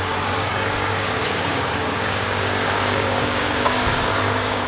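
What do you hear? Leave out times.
An engine running with a steady low drone.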